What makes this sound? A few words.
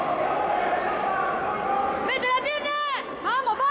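crowd shouting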